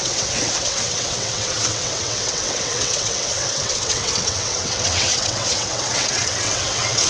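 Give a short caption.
G-scale model diesel locomotive running on track, a steady motor hum with wheels rolling on the rails.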